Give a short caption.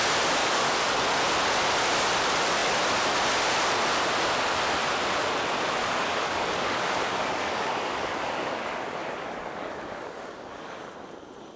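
Wind rushing over the microphone of a camera on a moving scooter.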